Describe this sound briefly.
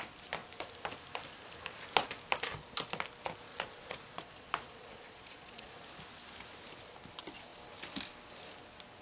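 A small dog's shoes clicking and tapping irregularly on a hardwood floor as she walks.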